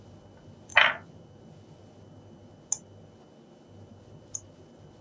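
Small hand tools working wire: a short scrape about a second in, then two faint sharp ticks, as tweezers handle the cut ends of a charger cable.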